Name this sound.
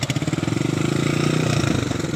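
motorcycle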